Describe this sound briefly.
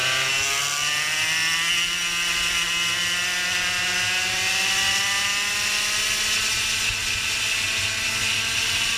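Racing go-kart engine at speed, heard from the driver's seat, its pitch climbing as it accelerates and dropping as it slows for corners, several times over.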